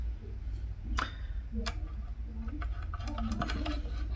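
A few faint clicks of small plastic parts being handled, the clearest a little over a second in, over a low steady hum.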